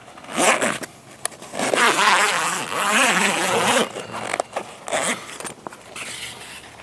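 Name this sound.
zipper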